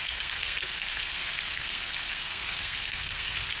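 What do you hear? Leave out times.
Gentle steady rain falling on a lake, with individual drops ticking through the hiss.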